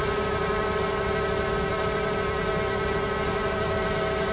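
Xiaomi Mi Drone 4K quadcopter hovering, its propellers giving a steady buzzing hum of several held tones over an even hiss.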